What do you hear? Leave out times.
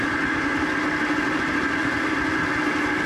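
Homemade water wheel turning steadily in its channel, driving a belt-and-pulley generator: a continuous mechanical whir with a steady hum over the rush of water.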